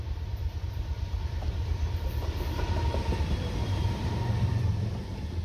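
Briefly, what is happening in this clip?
Freight train passing.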